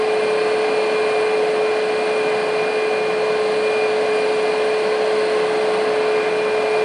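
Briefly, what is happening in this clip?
Boeing 737 jet engines running steadily with a high whine over a rushing hiss.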